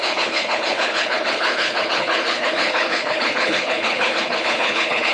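O-scale model steam locomotive, a Norfolk and Western streamlined 4-8-4, running steadily along the track while pulling passenger cars. Its motor, wheels on the rails and sound system make a continuous mechanical running noise.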